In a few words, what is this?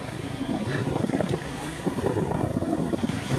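motorcycle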